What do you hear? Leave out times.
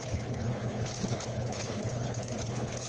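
Steady hum of a kitchen appliance or fan, with scattered light rustles and knocks: plastic bags of vegetables handled and produce set down on a cutting board.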